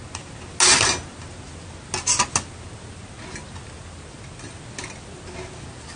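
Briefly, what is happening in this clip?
Thin steel sheet and parts of a Metal Earth model kit being snipped and handled.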